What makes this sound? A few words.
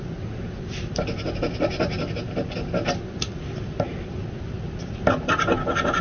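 scratch-off ticket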